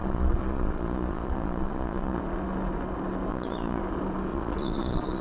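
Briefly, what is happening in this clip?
A vehicle running steadily with a low hum and rumble, and a few knocks.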